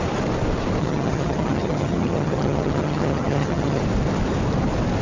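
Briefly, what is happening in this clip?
Steady, loud rushing noise spread evenly across all pitches.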